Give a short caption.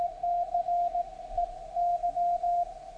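Morse code (CW) signal on the 40-metre amateur band, heard through a software-defined radio receiver: a single mid-pitched tone keyed on and off in quick dots and dashes throughout.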